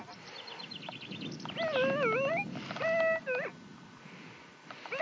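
Minelab E-Trac metal detector sounding target tones: a wavering tone about two seconds in, a short steady tone about three seconds in, and another wavering tone near the end. Faint crumbling of a soil lump in the hands comes before them. The tones signal a coin in the broken soil.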